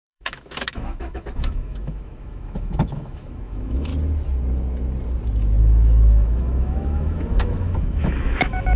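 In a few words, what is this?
car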